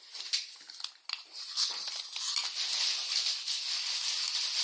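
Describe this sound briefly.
Small plastic toy figurine being pressed and fitted onto a clear plastic stand by hand: scattered light clicks and crinkly plastic rustling.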